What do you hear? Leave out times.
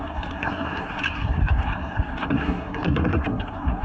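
Kayak paddle strokes splashing in the water at irregular intervals, with water lapping around the hull and wind gusting on the microphone.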